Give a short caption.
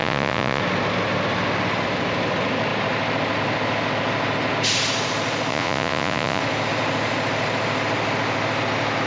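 Heavy truck diesel engine running steadily.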